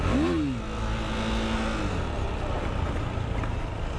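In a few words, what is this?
motorcycle engine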